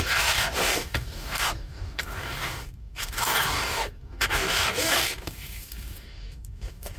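Hand rubbing and smoothing the plastic cover sheet over a diamond-painting canvas, a series of soft swishing strokes with short pauses between them.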